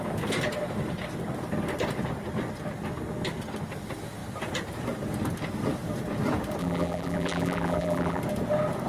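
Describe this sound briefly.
1912 McLaren steam road locomotive under way, heard from the footplate.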